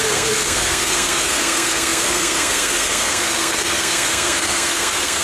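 Steady rushing of a waterfall, water pouring without a break.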